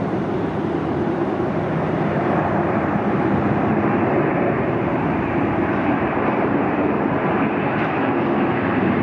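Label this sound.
jet airliner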